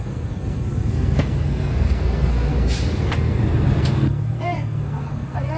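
A heavy road vehicle passing close by: a low engine rumble that swells and then drops off suddenly after about four seconds, with a short hiss near the middle. A few sharp knocks from a cleaver chopping the roast pig on the table.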